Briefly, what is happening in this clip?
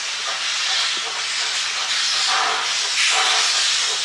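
Rx-class steam locomotive working: a steady hiss of steam with intermittent puffs of exhaust, growing louder.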